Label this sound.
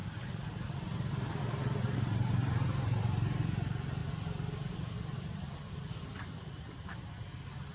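rumble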